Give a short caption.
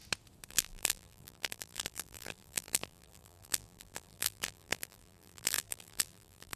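Split-log wood campfire crackling.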